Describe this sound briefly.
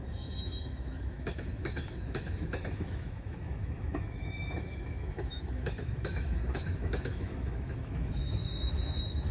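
Freight cars (tank cars and centerbeam flatcars) rolling past: a steady low rumble of steel wheels on rail, with scattered clacks and several brief high-pitched wheel squeals.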